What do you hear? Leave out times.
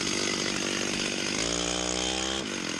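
Two-stroke chainsaw running at high revs while cutting the felling notch into the trunk of a red oak.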